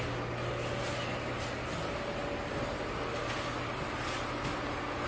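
Steady background hum with an even hiss, like a fan or other machine running in a workshop. There are no sudden sounds in it.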